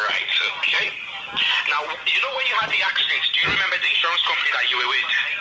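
Speech heard over a telephone line: a voice with a thin, narrow sound, quieter than the talk just before and after.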